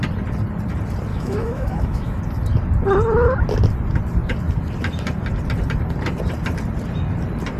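Backyard hens calling: a faint short rising call, then a louder rising call about three seconds in, over a steady low background rumble with scattered light ticks.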